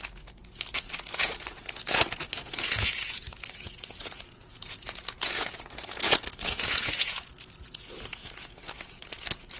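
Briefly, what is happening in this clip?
Foil wrappers of 2017-18 Donruss Basketball card packs being torn open and peeled back by hand, in irregular bursts of crinkling.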